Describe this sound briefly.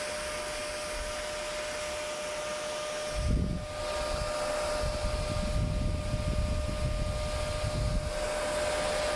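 Parlux 3500 hair dryer running steadily: a constant rush of blown air with a steady motor whine.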